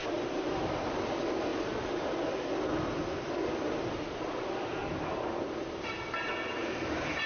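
Gimson steam beam pumping engines running steadily: a dense, continuous mechanical rumble of steam and moving machinery. A thin high whistling tone joins near the end.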